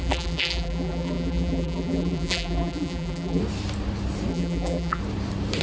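Metal knitting needles clicking faintly against each other while stitches are worked by hand: a few sharp, irregular clicks over near-silent room tone.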